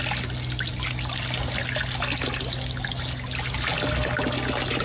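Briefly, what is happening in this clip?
Water pouring and trickling, splashing steadily for most of the time.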